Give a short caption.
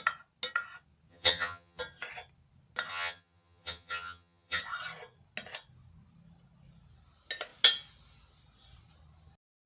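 A metal spoon scraping and clinking against a metal pot in many short, irregular strokes as thick sauce is scraped out.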